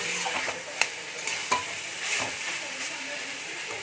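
Metal spatula stirring and scraping banana-flower curry in a kadai over a high flame, with a steady sizzle and a few sharp clinks of the spatula against the pan as the last of the moisture fries off.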